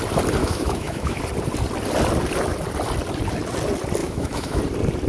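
Small sea waves washing and lapping at the shore, swelling and easing every couple of seconds, with wind rumbling on the microphone.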